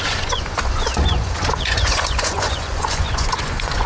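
Chickens peeping and clucking: a string of short, high, falling chirps, about two a second, over a low steady rumble.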